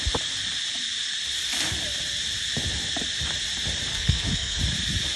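Steady high-pitched drone of an insect chorus, with scattered short low thuds and rustles underneath.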